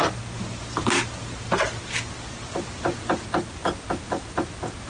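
Small sharp clicks as a plastic bottle of acrylic paint is handled and set down on a board, then a run of light quick taps, about five a second, as a paintbrush is dabbed in a puddle of paint on the board.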